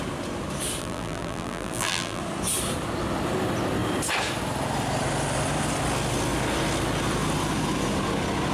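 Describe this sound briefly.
Tour coach's diesel engine running, getting louder as it passes.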